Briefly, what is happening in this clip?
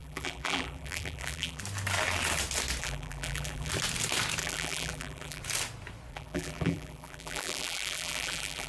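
Plastic bag crinkling as the battery acid container is pulled out of it.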